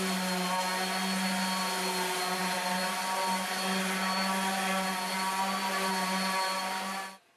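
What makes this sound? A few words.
orbital sander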